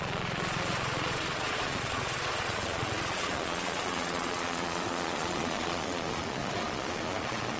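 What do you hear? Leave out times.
A Marine MV-22 Osprey tiltrotor flying low overhead with its rotors tilted up, loud and steady.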